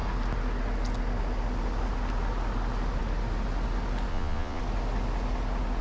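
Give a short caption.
A motor vehicle's engine running steadily with a low, even hum, like a vehicle idling close by.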